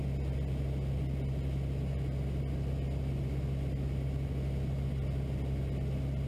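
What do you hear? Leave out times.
Jodel D112 light aircraft's four-cylinder piston engine and propeller running steadily at cruise, a constant low hum heard from inside the cockpit.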